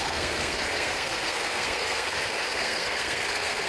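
Steady wind noise on the microphone outdoors: a low rumble with an even hiss, without distinct events.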